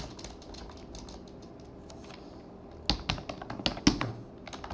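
Typing on a computer keyboard: irregular runs of key clicks, with the loudest, sharpest cluster about three to four seconds in.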